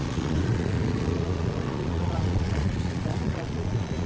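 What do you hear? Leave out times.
Car engines idling and street traffic running steadily, with a low rumble that swells and eases as vehicles pull up and move off.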